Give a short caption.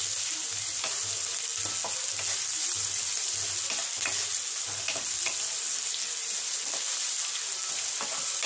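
Chopped onions sizzling in hot oil in a kadhai (wok), just tipped in to be fried until browned, while a wooden spatula stirs them with scattered scraping taps against the pan. The sizzle starts loudly as the onions go in and eases slowly.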